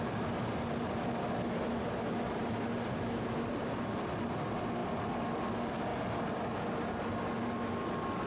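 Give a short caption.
N700 series Shinkansen train rolling past as it enters the station: a steady, loud rumble of wheels and running gear with a faint hum.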